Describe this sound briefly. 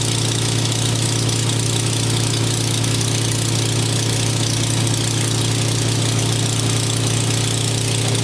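Hansa wood chipper running and chipping tree branches, blowing the chips out through its discharge chute: a steady, loud machine noise.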